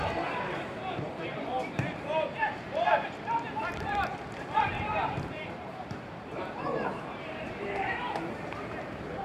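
Footballers shouting and calling to one another across an open pitch, with a sharp thud or two from the play.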